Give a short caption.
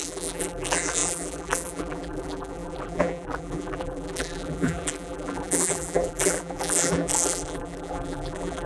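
A person biting and chewing food close to the microphone, with irregular bites and mouth sounds throughout. A faint steady hum runs underneath.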